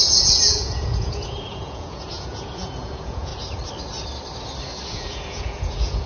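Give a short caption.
Outdoor ambience of insects and birds chirping over a steady, high-pitched insect drone.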